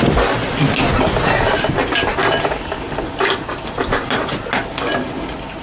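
A wooden spoon and a plastic fork clinking against a glass bowl as ramen noodles are stirred and picked through in broth, with about half a dozen sharp knocks spread over the few seconds.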